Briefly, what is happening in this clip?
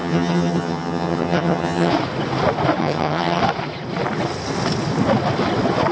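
Wind buffeting the microphone and choppy sea splashing against a small open boat's hull, with a few scattered knocks as crab pots are shifted on deck.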